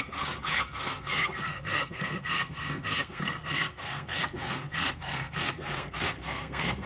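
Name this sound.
hand saw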